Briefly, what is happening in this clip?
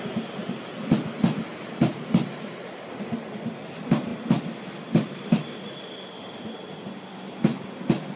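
Ten-coach Class 444 electric multiple unit running past along the platform, its wheels clacking over the rail joints in quick pairs of knocks as each bogie passes.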